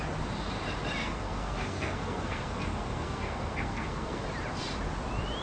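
Small birds chirping in short repeated calls, with two rising whistles near the end, over a steady rumble of wind on the microphone.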